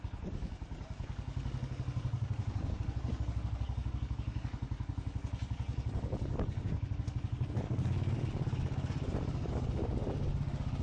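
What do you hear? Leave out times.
Motorcycle engine running steadily while riding at low speed, with a dense low rumble.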